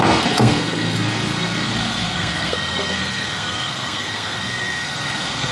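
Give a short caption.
Steady room hum with a faint high whine.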